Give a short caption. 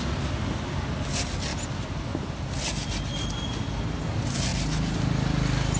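Knife shaving and scraping the husk off a young green coconut in short, irregular strokes with sharp clicks, over a low steady rumble of street traffic.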